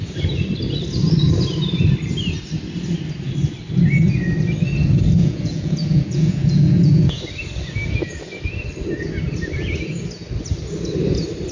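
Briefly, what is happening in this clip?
Songbirds singing, several short chirping songs overlapping, over an uneven low rumble that swells and fades.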